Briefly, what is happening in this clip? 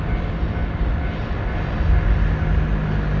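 JR Freight EF200 electric locomotive hauling a container freight train, approaching and drawing close with a steady rumble of running gear and wheels on the rails.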